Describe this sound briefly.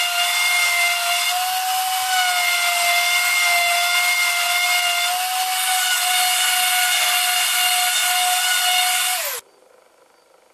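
Random orbital sander running against the edge of a hornbeam cutting board with a steady whine.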